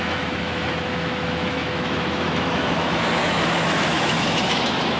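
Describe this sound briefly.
Heavy machinery running steadily, a diesel-engine hum.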